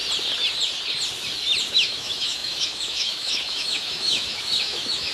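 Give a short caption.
A large flock of young Australorp and Rhode Island Red chicks peeping continuously, a dense chorus of high peeps.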